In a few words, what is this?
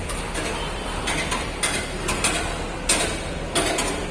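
clicking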